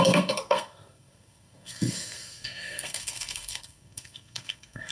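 Plastic paint pot shaken briskly: a fast, even rattle of about a dozen clicks a second for about a second and a half, followed by softer rustling and a few light knocks as the pot is handled.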